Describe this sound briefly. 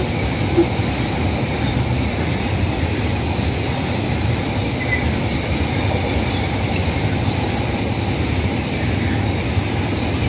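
Container train's wagons rolling past at speed: a steady rumble and clatter of wheels on rail with a high ringing squeal.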